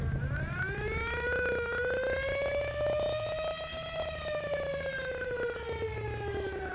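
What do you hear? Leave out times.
A siren wailing.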